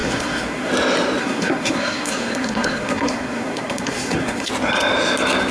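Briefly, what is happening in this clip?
Scattered sharp clicks and light knocks of hand tools working metal hose clamps on heater hoses, over a steady low hum.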